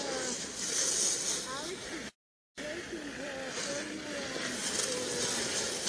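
Outdoor ski-race course ambience: a steady rushing hiss with faint, distant voices under it. It cuts out to silence for a moment about two and a half seconds in.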